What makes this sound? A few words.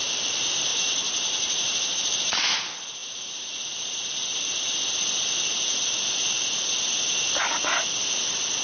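air rifle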